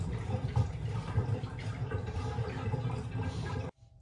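Water running in a bathtub: a steady rushing splash that cuts off abruptly near the end.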